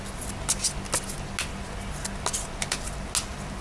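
Tarot cards being shuffled by hand: a string of irregular crisp card clicks and snaps, two of them much sharper than the rest, about one and a half seconds in and again past three seconds.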